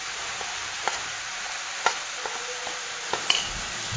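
Grated arum frying in oil in a kadai with a steady sizzle, a few sharp clicks of a metal spatula against the pan, and stirring starting near the end.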